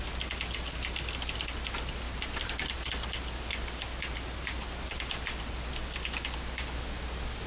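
Typing on a computer keyboard: quick, irregular runs of key clicks, thinning out with short pauses in the second half.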